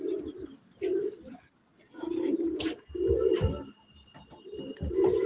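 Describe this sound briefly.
Domestic pigeons cooing, a run of short low coos repeating one after another, with faint high-pitched chirping above them.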